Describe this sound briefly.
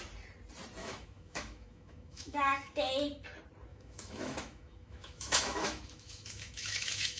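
Orange packing tape being peeled off a laser printer's plastic casing: a series of short ripping and rustling strips.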